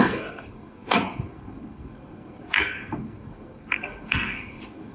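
Snooker shot: the cue tip clicks against the cue ball, and about a second and a half later the cue ball strikes a red with a louder click. Two softer knocks of balls follow a second or so later.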